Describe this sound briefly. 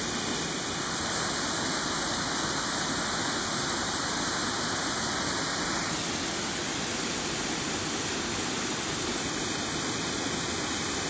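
Myra Falls waterfall, water pouring down a rock cliff into pools: a steady, unbroken rushing noise.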